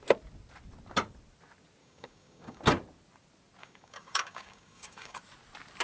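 Scattered light clicks and knocks with one louder thump about two and a half seconds in, as a van door is handled and a folding aluminium camp table is taken out.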